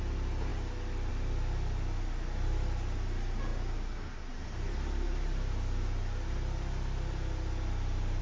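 Volkswagen Golf R's 2.0-litre turbocharged four-cylinder engine running at low speed as the car creeps forward, a steady low rumble that briefly dips about four seconds in.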